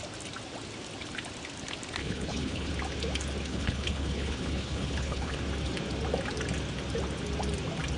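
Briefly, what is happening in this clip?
Small solar-powered fountain's water trickling and splashing faintly, with many little drips.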